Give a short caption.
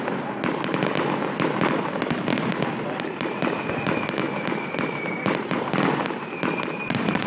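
Fireworks finale: a dense, continuous barrage of bangs and crackles.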